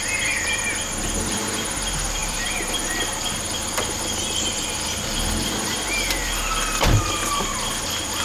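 Crickets chirring steadily, with a few short whistled bird calls and a low hum. About six and a half seconds in comes one sharp knock, the loudest sound.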